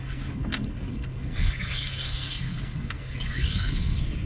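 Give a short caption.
Wind rumbling on the microphone aboard a small fishing boat on open water, over a steady low hum.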